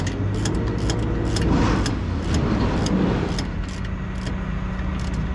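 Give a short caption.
A heavy truck's diesel engine idling steadily, with scattered light metallic clicks while an air fitting is screwed into the air-dryer plug port.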